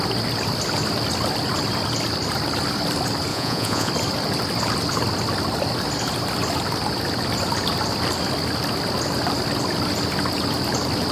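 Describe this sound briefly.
Steady low hiss of background noise with a faint constant high-pitched whine and a light hum underneath; no tool or impact sounds.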